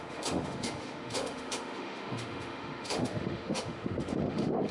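Clinks, knocks and rattles of metal fence parts being handled during assembly, with a louder clattering stretch about four and a half seconds in.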